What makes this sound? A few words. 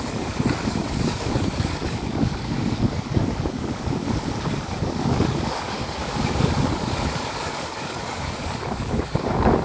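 ocean waves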